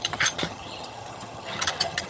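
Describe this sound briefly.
Metal exhaust parts and their bolts, nuts and washers being handled and fitted together.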